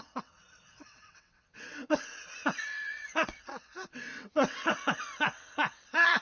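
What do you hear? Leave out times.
A man laughing hard in long, rapid bursts, slapping his knee a few times.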